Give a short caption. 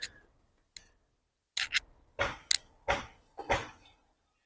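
Steel shovel blade scraping and knocking in dry, sandy soil as earth is worked in around a tree's root ball. A rustling scrape comes first.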